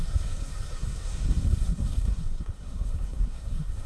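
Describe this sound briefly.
Steady, fluctuating low rumble of wind buffeting the microphone.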